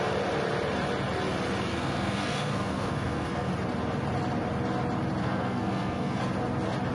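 Elephant-grass chopper machine running steadily, its motor driving the cutting blades, with grass stalks being fed in and chopped near the start.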